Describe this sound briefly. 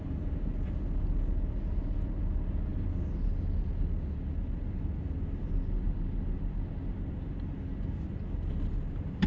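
Car driving on a road: a steady low rumble of tyres and engine.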